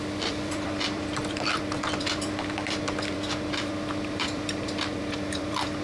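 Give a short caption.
Eating at the table: chopsticks clicking and tapping against a ceramic plate as food is picked up.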